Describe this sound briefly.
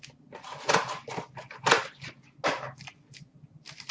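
Trading cards and their packaging being handled: short, soft rustles, crinkles and slides of card stock and wrapper.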